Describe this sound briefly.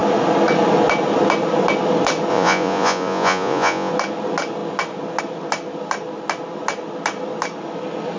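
Hand hammer forging a glowing-hot axe head on the anvil.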